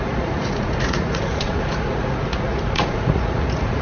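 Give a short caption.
Small craft scissors snipping scored designer series paper, cutting out small notches: a handful of faint, crisp snips.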